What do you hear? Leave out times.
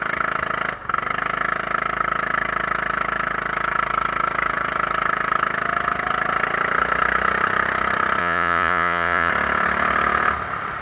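Kart engine heard onboard, pulling hard with its note climbing steadily along a straight.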